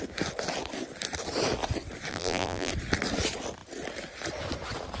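Boots crunching in packed snow and a leather mitten rustling against a wooden ice-fishing tip-up close to the microphone: a dense, irregular run of crunches and rustles.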